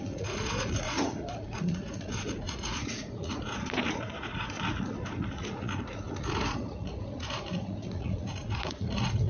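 Steady running noise inside a moving vehicle crossing a bridge: a constant low rumble with scratchy rattling, and a sharp click about three and a half seconds in and another near the end.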